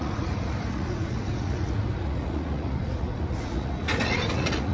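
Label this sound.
vending machine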